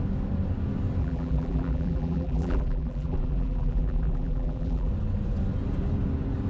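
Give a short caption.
Caterpillar 320 hydraulic excavator's diesel engine running steadily under load.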